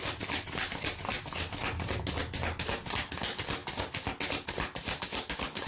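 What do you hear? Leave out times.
A tarot deck being shuffled by hand.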